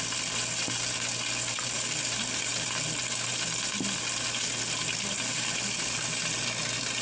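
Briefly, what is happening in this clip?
Cheese frying in a pan inside a toaster oven: a steady sizzling hiss with a few sharp pops, over a steady low hum.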